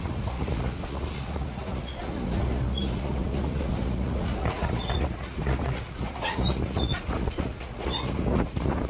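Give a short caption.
Durango & Silverton narrow-gauge train running along the line: a steady rumble, with the wheels clicking and clattering irregularly over the track.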